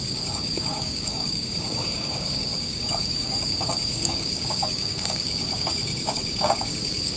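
Night insects trilling in one steady, unbroken high tone, with frogs giving scattered short, irregular calls.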